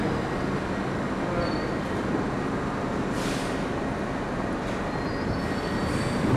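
R62 subway train rolling slowly into the platform and braking: a steady rumble of wheels on rail with faint high wheel squeal, and a brief hiss about three seconds in.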